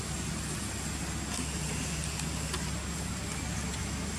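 Steady low rumble of outdoor background noise, with a thin, steady high-pitched whine above it and a few faint ticks.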